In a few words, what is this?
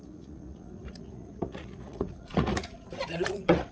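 kayak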